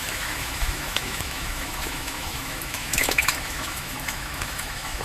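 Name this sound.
frog splash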